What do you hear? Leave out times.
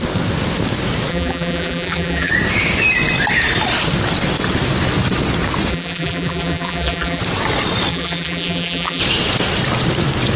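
Campfire crackling with scattered small pops and a few louder snaps.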